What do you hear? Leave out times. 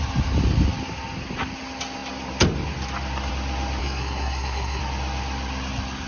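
A Duramax V8 turbodiesel idling steadily, with four sharp metal bangs and a few lighter clicks from the steel utility-body compartment doors being opened and shut.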